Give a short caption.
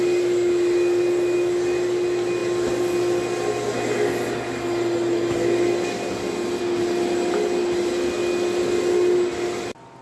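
Wet/dry shop vacuum running steadily with a held hum, its floor wand drawn over a wet hardwood floor to pick up the stripping residue.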